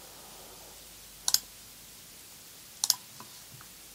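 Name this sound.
computer mouse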